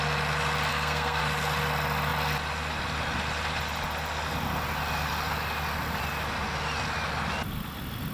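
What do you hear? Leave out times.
Farm tractor engines and peanut harvesting machinery running steadily as diggers lift the peanut vines and a peanut combine works the rows.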